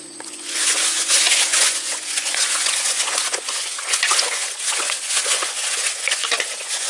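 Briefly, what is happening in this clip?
Raw beef ribs being mixed by hand with their marinade in a metal bowl: wet squelching of the meat and the crinkle of a plastic bag.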